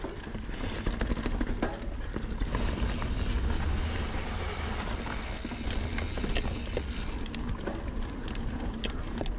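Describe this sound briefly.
Mountain bike riding over a trail.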